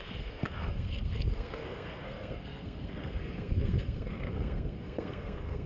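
Skis scraping and chattering over hard, tracked snow while the skier descends, with wind rushing over the camera microphone. A sharp click stands out about four and a half seconds in.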